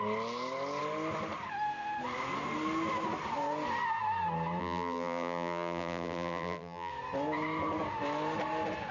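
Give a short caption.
Muscle-car engines during burnouts, with tyres squealing as they spin.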